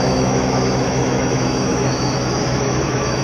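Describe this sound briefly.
Light helicopter flying past and away.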